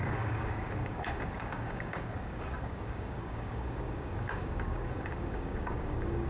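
A handful of light, scattered clicks and ticks of a folding knife and stiff plastic packaging being handled while a small package is cut open.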